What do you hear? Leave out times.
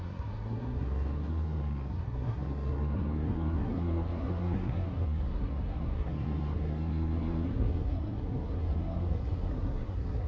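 Chevrolet Colorado ZR2 Bison pickup driving through soft beach sand. The engine runs under load.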